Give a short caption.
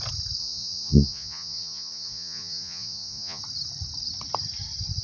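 Steady high-pitched chorus of insects chirring in the fields, with some low rumbling on the microphone.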